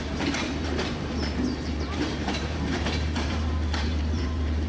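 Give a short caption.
Passenger coaches of an intercity express train rolling past as it pulls away from the station, their wheels clicking over the rail joints above a steady rumble.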